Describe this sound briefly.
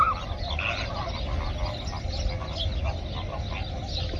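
A large flock of flamingos calling: a dense, continuous chorus of short goose-like honks and gabbling, over a steady low rumble.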